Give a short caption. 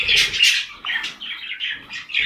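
Budgerigars chattering and warbling: a dense, nearly continuous run of short chirps and squawks, the courtship warble of birds in breeding condition.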